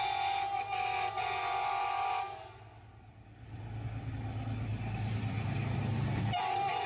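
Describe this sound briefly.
A 2800 class diesel locomotive's air horn sounds a chord in a run of short toots.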